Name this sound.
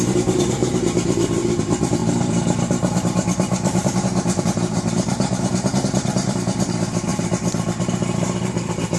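engine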